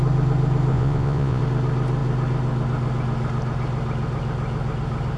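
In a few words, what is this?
truck engine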